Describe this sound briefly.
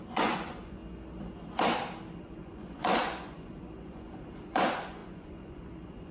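Kitchen knife slicing through a raw potato and striking a plastic cutting board.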